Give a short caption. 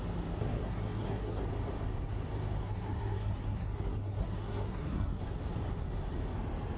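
Motorcycle engine running steadily while riding through town traffic, with road and wind noise.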